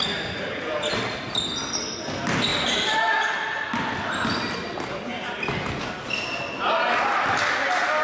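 Live sound of a basketball game in a large gym: the ball bouncing on the hardwood, short high squeaks of sneakers and a steady din of players' and spectators' voices echoing in the hall. The voices get louder about three-quarters of the way through.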